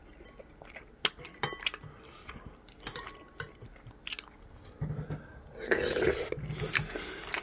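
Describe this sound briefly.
Ducorps's cockatoo eating: irregular sharp beak clicks and crunches as it bites and chews.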